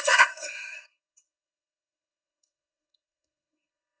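A woman's voice, loud and high-pitched, for about the first second, then it cuts off to dead silence.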